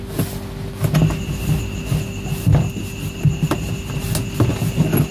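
Cloth wiping and rubbing over the plastic bottom of a washing machine's wash tub, with the pulsator removed, giving irregular soft scuffs and knocks. The loudest knock comes about two and a half seconds in.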